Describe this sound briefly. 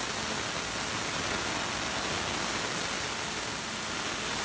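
Tormach PCNC 770 CNC mill cutting aluminium with a 3/8-inch two-flute carbide end mill.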